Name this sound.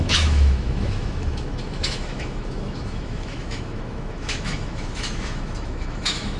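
ambient noise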